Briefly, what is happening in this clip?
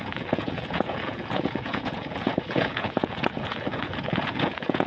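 Footsteps and the clatter of the handheld or carried camera as someone walks along a paved sidewalk, a steady run of small knocks and taps.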